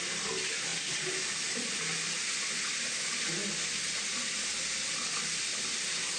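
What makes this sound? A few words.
water tap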